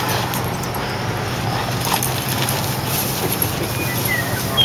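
Basset hound puppy sniffing at the dirt and then scampering across grass: faint footfalls and snuffling over a low steady hum, with a few short faint chirps near the end.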